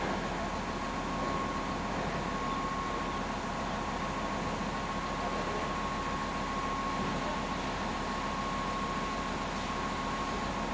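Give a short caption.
Steady drone of industrial machinery, with a steady high whine running through it.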